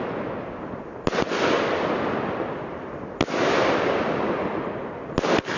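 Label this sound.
firework battery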